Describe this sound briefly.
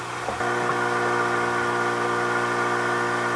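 Outboard motor of an inflatable boat running at steady speed under way, a steady droning hum.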